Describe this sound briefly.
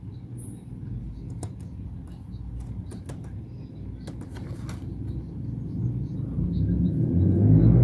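A few faint clicks and taps.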